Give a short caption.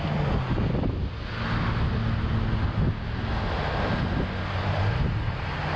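Wind buffeting the microphone over the steady hum of a boat motor that shifts up and down in pitch several times, as its speed is changed.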